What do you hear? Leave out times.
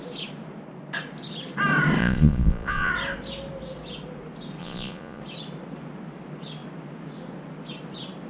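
Carrion crow cawing.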